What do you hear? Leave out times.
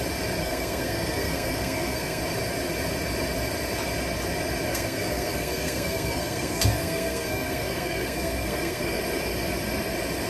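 Burner of a vintage 1940s Preway P4521 camp stove running under a pot of water, giving a steady hiss.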